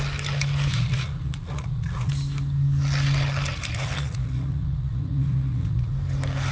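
Spinning fishing reel cranked during a lure retrieve, with a steady low hum throughout and scratchy rustling that comes and goes in short spells.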